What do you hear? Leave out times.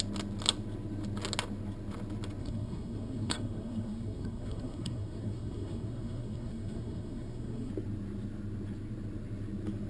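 Steady low electrical-sounding hum.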